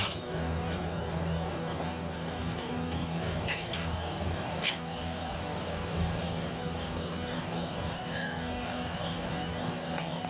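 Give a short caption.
Bobcat skid-steer loader's diesel engine running steadily as it carries bulk junk in its grapple bucket, with a garbage truck idling alongside.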